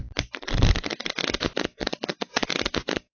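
A deck of playing cards being shuffled: a rapid patter of card clicks in a few quick runs, stopping shortly before the end.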